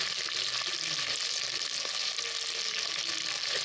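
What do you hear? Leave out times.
Marinated chicken pieces deep-frying in hot oil: a steady sizzle with fine crackling throughout.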